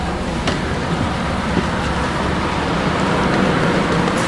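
Steady ambience of a train standing at a station platform: a low hum under an even wash of noise, with a faint click less than a second in.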